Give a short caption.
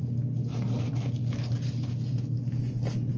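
A steady low hum runs under close mouth sounds of a person chewing a soft fish sandwich.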